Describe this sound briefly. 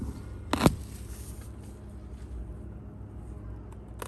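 Scissors snipping bottle-gourd leaf stems: a few sharp clicks.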